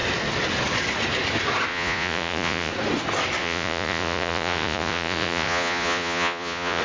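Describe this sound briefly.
Freight cars of a long manifest train rolling past close by, a loud, steady rush of steel wheels on rail with rapid clicks as the wheels cross the rail joints.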